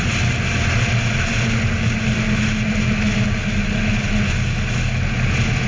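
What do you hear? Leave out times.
Engine of a 2012 Harley-Davidson Ultra Limited, a 103-cubic-inch V-twin with an Andrews 57H cam and true dual exhaust, running steadily at cruising speed. Heavy wind rushes over the microphone.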